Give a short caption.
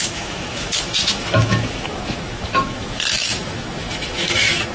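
Small knife scraping and snapping the stringy fibres off cardoon stalks.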